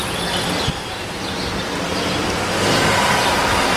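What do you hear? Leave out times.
Steady outdoor rumble of engines and traffic, with a low hum and a few faint bird chirps over it.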